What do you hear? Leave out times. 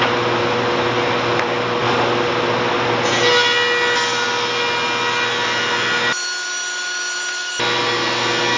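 Laguna thickness planer running with its dust collector, cutting the edges of a batch of boards fed through standing on edge, the way they are cleaned up for glue-up without a jointer.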